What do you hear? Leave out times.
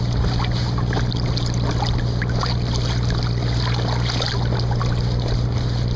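Steady low drone of a boat engine running, with water slapping against a kayak hull and wind on the microphone.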